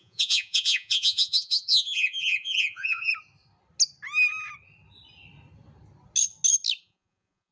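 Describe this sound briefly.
Caged oriental magpie-robin (kacer) singing loudly. It gives sharp, rapid phrases of notes that sweep down in pitch, in irregular bursts with short pauses between them.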